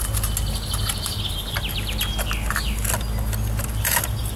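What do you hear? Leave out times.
Plastic clicks and clacks of a cassette and its case being handled and loaded into a Sony portable cassette boombox.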